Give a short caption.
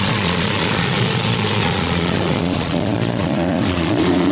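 A race car's engine running loud and steady with a low, rough rumble.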